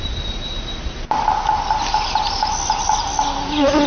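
Pileated woodpecker knocking into a rotting tree as it digs for insects: faint, regular knocks a few times a second. A steady buzzing hum runs under them.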